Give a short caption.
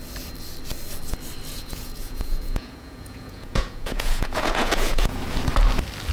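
Close-miked food-preparation sounds: a metal pan and utensils knocking and scraping on a wooden chopping board.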